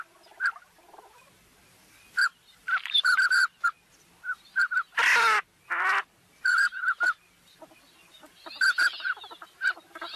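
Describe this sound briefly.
Northern pintail calls.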